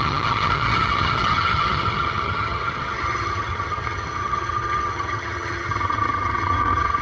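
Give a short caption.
Motorcycle engine heard from on the bike while riding. Its pitch climbs again and again with a drop between each climb, as it accelerates up through the gears.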